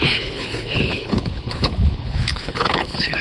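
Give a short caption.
Handling noise inside a junked car.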